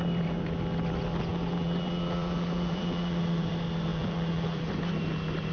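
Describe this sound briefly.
Yamaha YZF-R6 inline-four engine running at a steady pitch on the move, with wind noise over the microphone.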